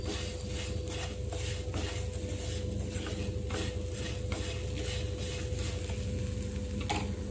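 Wooden spatula stirring and scraping dry-roasted flattened rice (aval) with nendran banana pieces and grated coconut around a nonstick frying pan, a steady run of short strokes about three a second. A steady low hum runs underneath.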